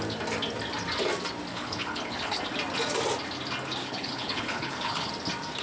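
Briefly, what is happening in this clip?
Deep-frying oil sizzling and crackling in a brass wok, with a few sharp metal clinks from tongs and the wire strainer and rack.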